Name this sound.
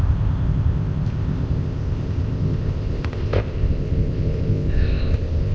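engine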